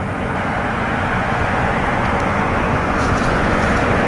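An SUV approaching along the road, its engine and tyre noise growing steadily louder as it draws near.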